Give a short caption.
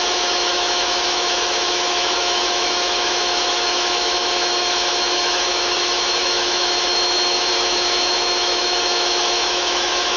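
DeWalt benchtop thickness planer running with a steady high whine.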